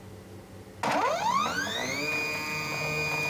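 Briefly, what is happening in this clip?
Stepper motor driving a model-railway traverser's lead screw.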